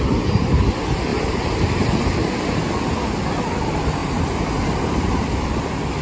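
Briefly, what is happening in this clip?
Ocean surf washing on the shore, steady and continuous, with wind buffeting the microphone.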